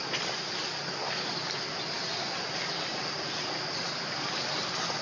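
Insect chorus: a steady, high-pitched drone over an even background hiss, with a few faint ticks.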